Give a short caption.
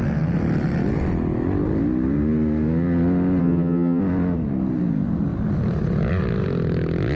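Yamaha motocross bike engine under race throttle, its pitch climbing and dropping again and again as the throttle is opened and shut through the corners and jumps of a dirt track.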